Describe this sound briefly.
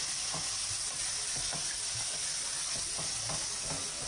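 Chopped tomatoes frying with onion, ginger and garlic in hot oil: a loud steady sizzle while a spoon stirs the masala, with scattered short scrapes and clicks against the pot.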